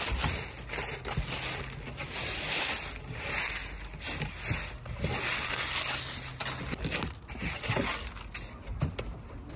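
Irregular crunching and rustling of dry material in uneven bursts.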